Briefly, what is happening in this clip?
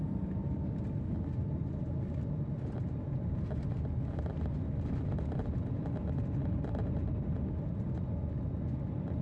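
Inside a moving 2007 MCI D4500CL coach: its Caterpillar C13 ACERT inline-six diesel runs with road and cabin noise.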